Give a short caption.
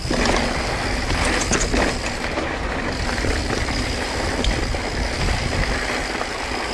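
Mountain bike riding down a rocky dirt singletrack: tyres crunching over dirt and stones and the bike rattling over bumps, with a few sharp knocks from hits.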